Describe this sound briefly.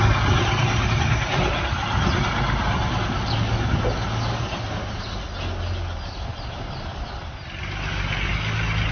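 Diesel engines of a dump truck and bulldozer running at work.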